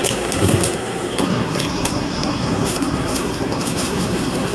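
A few faint snips and clicks of scissors cutting open a plastic seasoning sachet in the first couple of seconds, then low room noise.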